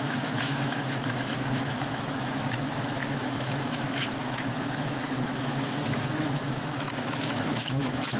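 Swarm of honeybees buzzing as a steady low drone around an opened wild comb, with scattered light clicks that come more often near the end.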